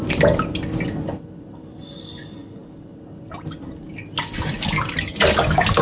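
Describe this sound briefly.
Water splashing and dripping in a stainless steel bowl as hands work sator beans in it, in two irregular spells with a short quiet gap between.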